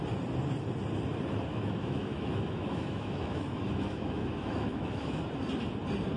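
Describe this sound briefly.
Freight train hopper wagons rolling past close by: a loud, steady noise of steel wheels running on the rails.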